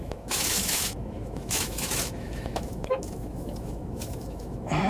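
Plastic shopping bag rustling and crinkling in two short bursts as a hardback book is pulled out of it and handled, with two sharp clicks.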